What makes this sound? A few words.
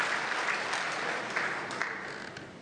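audience applause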